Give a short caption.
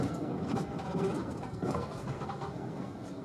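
Railway carriage heard from inside while running: the wheels clatter over rail joints and pointwork, with scattered clanks and a few brief squeals. The rolling noise fades gradually as the train slows.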